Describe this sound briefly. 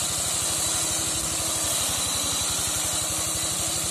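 Single-cylinder diesel engine of a two-wheel hand tractor running steadily while it drives a front-mounted slasher mower through undergrowth.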